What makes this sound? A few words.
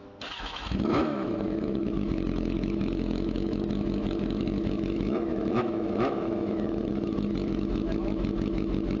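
motorcycle engine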